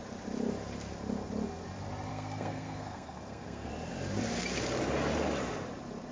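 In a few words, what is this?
car engine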